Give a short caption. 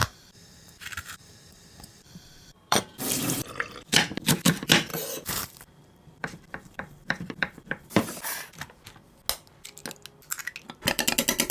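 Home cooking sounds in quick succession.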